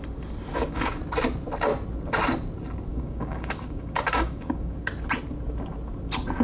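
Close-miked eating sounds: quiet, irregular wet smacks and slurps as a mouthful of stir-fried instant noodles is sucked in and chewed.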